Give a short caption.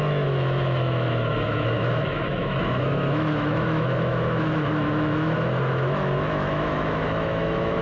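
A 358 small-block dirt modified race car's V8 engine running hard on the track.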